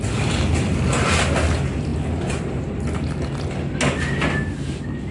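Pancake batter being mixed by hand in a glass bowl: liquid poured onto flour and a plastic spoon scraping through it. Two sharp clicks of the spoon against the glass, about three and a half seconds in and again near the end, over a low steady hum.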